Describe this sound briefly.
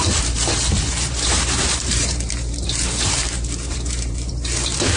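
Hands in a thin disposable plastic glove mixing a heap of seasoned garlic chives and sliced onion: irregular crinkling of the glove and wet rustling of the leaves, with a few sharper knocks.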